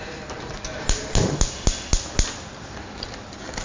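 A metal whisk clinks against a glass mixing bowl: six sharp, evenly spaced clinks, about four a second, from about a second in to two and a half seconds in.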